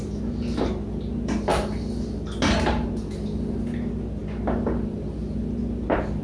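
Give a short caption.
A spoon knocking and clinking against the rim and sides of a stainless-steel stockpot of soup while it is stirred. There are about six sharp knocks.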